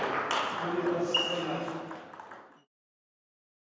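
Table tennis ball clicking off bats and tables in a rally, a quick series of sharp ticks with voices in the background. The sound fades out a little under three seconds in, then goes silent.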